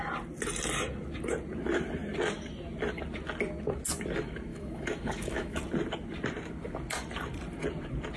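Close-up biting and chewing of crunchy dill pickles soaked in spicy ranch seasoning: irregular crisp crunches and wet chewing, the sharpest crunches about four and seven seconds in.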